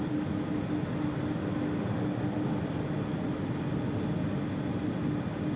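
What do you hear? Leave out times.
Steady cockpit noise of an Airbus A318 taxiing at engine idle.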